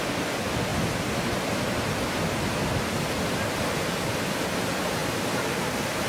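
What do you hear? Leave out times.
A tall waterfall's falling water, a steady, even rush that does not change.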